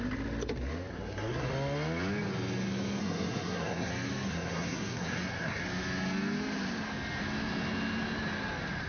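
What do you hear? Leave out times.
Snowmobile engine running under way, its pitch climbing and falling as the throttle is opened and eased off.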